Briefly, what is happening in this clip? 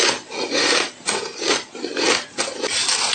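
Close-up crunching of ice being bitten and chewed, with sharp clicks of a metal spoon against a steel bowl of shaved ice.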